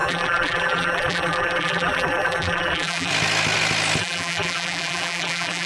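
An engine running steadily, like a tractor idling; its low note shifts about halfway through.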